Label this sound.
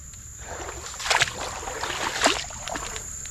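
water splashing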